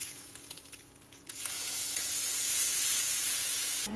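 Steak sizzling in a frying pan as it sears, cooked by the cold-sear method, put into the pan cold and then heated. The sizzle is faint at first and grows louder about one and a half seconds in.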